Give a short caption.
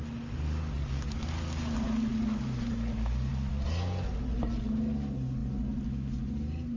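1997 Jeep Wrangler TJ's engine running and revving under load as it drives through a shallow creek.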